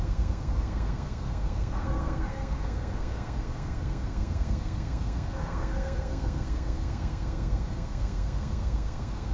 Berlin Bürknerstr., backyard window - easter bells
easter bells heard in my backyard